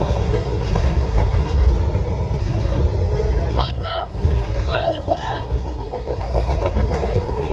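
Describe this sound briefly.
Freight cars of a long manifest train rolling past close by: a steady, loud rumble of steel wheels on rail.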